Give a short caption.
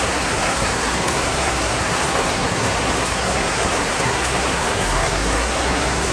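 Steady rain falling on a garden lawn and wet wooden decking, an even hiss of drops.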